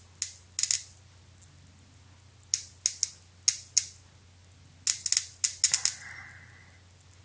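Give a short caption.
Spark plugs on a bench-test dual CDI ignition with two coils, snapping as they are fired by hand: sharp, irregular clicks, some single and some in quick groups.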